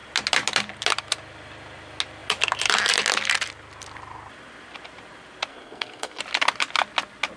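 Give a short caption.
Plastic objects cracking and crinkling as a car tyre rolls over and crushes them.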